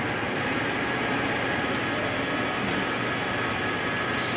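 Manual metal lathe running: a steady mechanical hum with a few constant whining tones from the spindle and gear drive. About four seconds in, a higher hiss comes up and one of the tones drops away.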